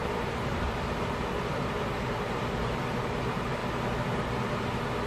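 Steady background hiss of room noise with a faint low hum, unchanging throughout; no distinct events.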